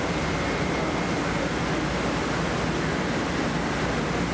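Steady, loud rushing noise of a wind-wave tank running at high wind speed: air blown over the tank mixes with wind-driven waves churning and splashing behind the glass.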